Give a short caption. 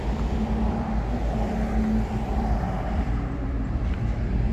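Steady low rumble of roadside vehicle noise, with a hum that wavers up and down in pitch.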